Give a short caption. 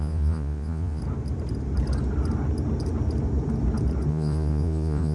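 ATR-72 twin-turboprop engines and propellers droning steadily in the cabin on final approach, with faint steady whining tones.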